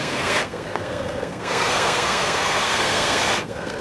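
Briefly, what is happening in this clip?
A person blowing hard into a handheld bundle of dry grass tinder to coax it into flame, making four long rushing blows of breath with short pauses between them to inhale. The dry grass rustles faintly in the hands during the pauses.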